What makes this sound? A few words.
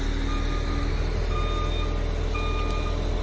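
backup alarm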